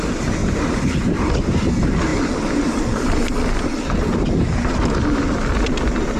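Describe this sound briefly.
Mountain bike riding fast down a dirt trail: steady wind buffeting the microphone over the rumble of knobby tyres on dirt, with a few sharp clicks and rattles from the bike.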